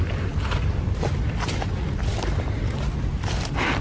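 Footsteps through grass and dry leaves, a scatter of faint crunches over a steady low rumble, with a louder rush near the end.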